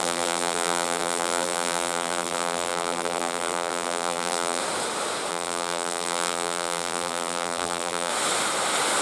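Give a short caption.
Ocean surf breaking continuously on a rocky shore and sandbar, a dense steady rush that grows gradually louder.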